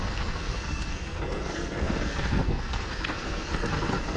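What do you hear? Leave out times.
Wind buffeting the microphone of a mountain bike descending a rough downhill trail, with tyre noise and the bike rattling and knocking over bumps throughout.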